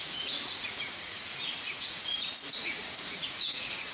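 Woodland birdsong: several small birds chirping, with many short, quick rising and falling whistles overlapping, over steady outdoor background noise.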